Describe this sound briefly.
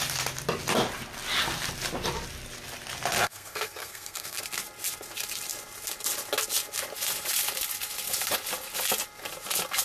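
Scissors snipping through plastic packaging, with bubble wrap crinkling and tearing as a parcel is cut open and unwrapped. The rustling is busiest early on and thins to scattered crackles later.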